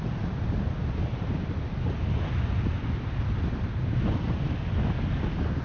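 Wind buffeting an action camera's microphone in a steady low rumble at about 15 km/h, over surf washing onto the beach.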